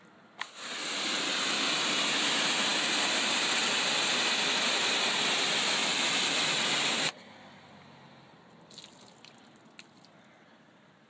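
Water sprayed from a hose nozzle onto a car bonnet: a click about half a second in, then a steady loud hiss of spray for about six and a half seconds that cuts off suddenly, followed by a few faint short spatters.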